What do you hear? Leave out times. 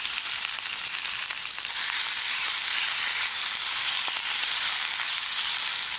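Japanese Black wagyu steak, red bell pepper and asparagus sizzling steadily in a cast-iron skillet, with a few light clicks scattered through the sizzle.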